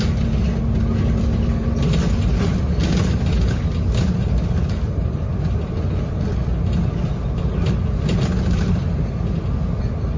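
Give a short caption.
Bus cabin noise at road speed: a steady low drone of engine and tyres, with scattered short rattles and clicks.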